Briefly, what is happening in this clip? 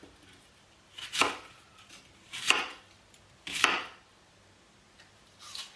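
Kitchen knife cutting a carrot on a wooden cutting board: a quick run of cuts.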